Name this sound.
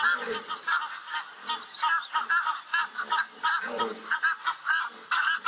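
bird flock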